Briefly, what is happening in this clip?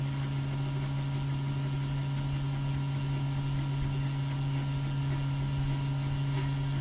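Desktop 3D printer running: a steady low mechanical hum.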